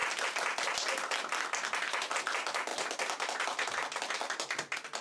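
Audience applauding: many hands clapping densely, thinning out near the end.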